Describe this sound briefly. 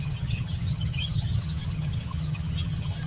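Outdoor insect ambience: a steady high-pitched whine with a few faint, scattered bird chirps, over a low steady rumble.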